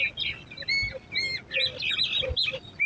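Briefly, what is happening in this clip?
Several birds chirping and calling, short high sharp notes coming in clusters throughout.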